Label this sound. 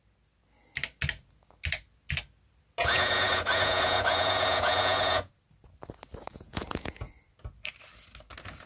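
printer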